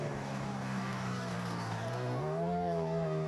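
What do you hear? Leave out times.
Polaris RZR side-by-side's engine running as it drives a dirt track.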